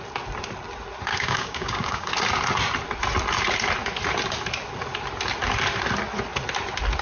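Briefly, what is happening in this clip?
Clear plastic bag crinkling and crackling in bursts as it is squeezed and scraped to empty thick curry paste, with about three clusters of rapid crackly clicks separated by quieter gaps.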